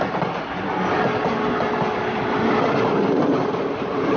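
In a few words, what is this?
passenger train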